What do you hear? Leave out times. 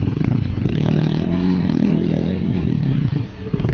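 Dirt bike engine revving up and dropping back again and again as the bike is ridden and pushed through a rocky river crossing, with two brief lulls in the throttle.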